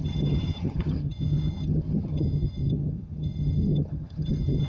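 Gusty wind buffeting the microphone, with a flight variometer beeping about once a second, its climb tone set off by the wind's pressure changes. The wind is the loudest sound.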